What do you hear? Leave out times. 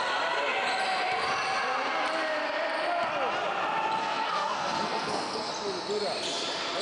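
Sounds of a basketball game in a large hall: the ball bouncing on the court, with voices calling out over it and the hall's echo.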